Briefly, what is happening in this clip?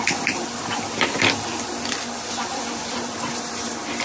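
Scattered light clicks and taps from a pen, a metal ruler and a tape measure being handled on a hard tabletop while a fabric strip is measured and marked.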